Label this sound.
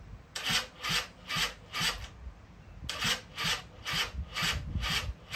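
scraping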